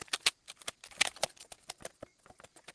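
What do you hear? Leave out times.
Machete chopping into a green bamboo pole.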